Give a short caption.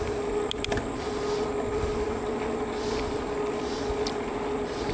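E-bike's electric drive motor whining steadily over wind and tyre noise.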